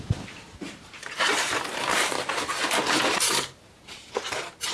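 Moulded polystyrene packing foam scraping and rubbing as a small foam model plane is worked out of its tray. A sharp knock comes just after the start, then about two seconds of loud scraping rustle, and two short scrapes near the end.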